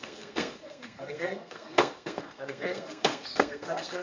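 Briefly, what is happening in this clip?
Boxing gloves striking a coach's focus mitts during pad work.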